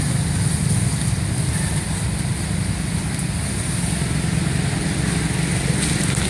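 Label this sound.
road traffic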